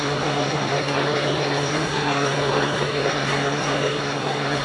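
Steady ambience of a large exhibition hall: a constant low hum with a murmur of background chatter.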